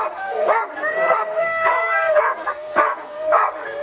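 A team of sled dogs yelping, howling and barking all at once, several voices overlapping in a loud chorus of rising and falling cries, with short sharp barks among them: the clamour of dogs eager to run.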